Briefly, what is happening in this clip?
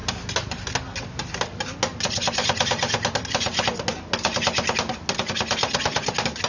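Metal spatulas rapidly chopping on a rolled-ice-cream cold plate.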